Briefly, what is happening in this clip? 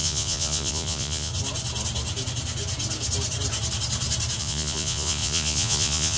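Electric power sander running steadily: a low motor hum under an abrasive hiss.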